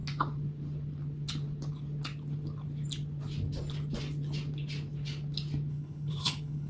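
A mouth chewing crisp green apple, with many short wet crunches. Near the end she bites into a fresh slice, giving the loudest crunches.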